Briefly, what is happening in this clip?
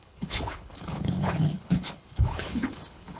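English Bulldog breathing noisily and grunting in short irregular bursts as it squirms on its back, stuck and unable to roll over.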